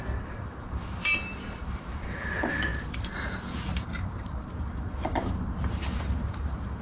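Scattered metallic clinks and clicks of tools and loose metal parts being handled at a motorcycle's shaft-drive bevel box. The loudest is a single sharp clink about a second in that rings briefly.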